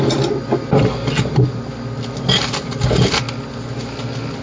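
Chopsticks clicking and tapping against a ceramic plate while picking up a breaded, air-fried mackerel fillet: a handful of short, scattered clicks, the loudest about one and a half seconds in and again just after three seconds.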